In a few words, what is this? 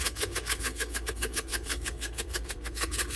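spice shaker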